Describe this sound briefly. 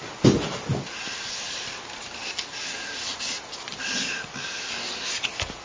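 Tip of an acrylic paint marker rubbing across paper in a run of soft, uneven drawing strokes.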